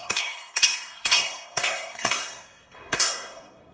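Rapid rifle shots, about two a second, each followed by the ringing clang of a steel target being hit. After a short pause a final shot rings out about three seconds in, the last of a ten-shot rifle string.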